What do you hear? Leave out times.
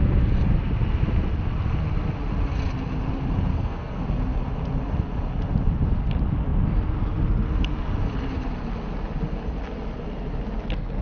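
Steady wind rushing over the camera microphone as a bicycle rolls fast down a paved road.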